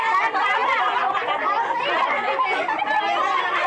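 Many children's voices chattering and calling out at once, overlapping into a loud, unbroken babble.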